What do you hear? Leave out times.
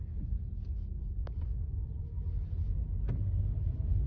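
A Mack roll-off truck passing with its diesel engine running amid traffic noise.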